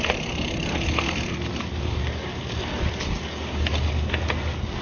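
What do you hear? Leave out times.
Diamondback Atroz 3 mountain bike rolling along a dirt singletrack: steady tyre noise on the dirt, with frequent short clicks and rattles from the bike over bumps and roots. A low rumble of wind on the microphone runs under it.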